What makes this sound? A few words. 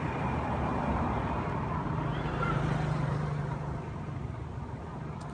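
car engine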